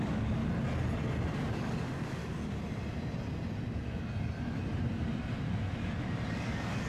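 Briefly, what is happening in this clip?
Union Pacific double-stack freight train rolling past close by: a steady, loud rumble with the clatter of the cars' wheels on the rails, unbroken throughout.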